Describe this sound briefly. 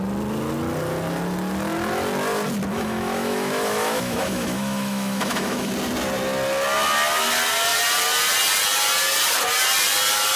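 Yamaha R1's crossplane inline-four, with its uneven firing order, accelerating hard through an Austin Racing exhaust. The pitch climbs and drops back sharply at each upshift, several times over.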